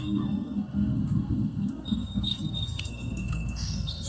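Outdoor ambience: a low, uneven rumble with short high bird chirps starting about two seconds in.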